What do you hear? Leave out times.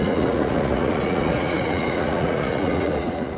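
A SEPTA Silverliner IV electric commuter train passes close, sounding its chord horn as it comes.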